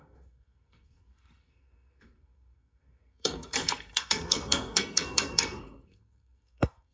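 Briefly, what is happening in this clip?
Rinsed split peas tipped from a metal strainer into a pot of water.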